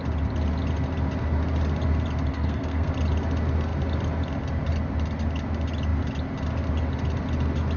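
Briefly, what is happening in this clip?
Scania-engined Alexander Dennis Enviro400 double-decker bus heard from inside the passenger saloon.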